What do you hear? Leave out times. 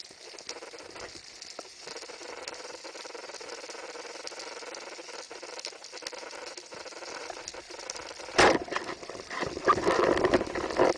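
Underwater, a steady crackling hiss runs throughout.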